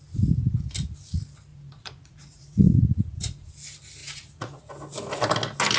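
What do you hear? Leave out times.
Light metallic clicks and taps of tweezers and small watch movement parts being set into a metal mesh cleaning basket.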